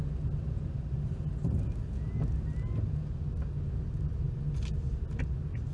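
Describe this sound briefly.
Steady low rumble of a car's engine and tyres heard from inside the cabin, driving slowly on a wet road. A few faint short squeaks and clicks come as the windshield wipers sweep.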